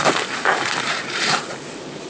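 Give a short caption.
Dry dead saplings and twigs being snapped and broken off by hand: a run of irregular crackling bursts with several sharp cracks.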